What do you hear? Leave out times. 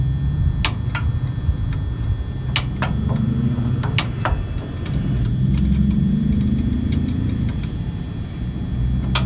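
A hand wrench tightening the bolt on a semi-trailer landing-gear crank handle: scattered sharp metallic clicks and clinks of the tool on the bolt and handle, over a steady low rumble.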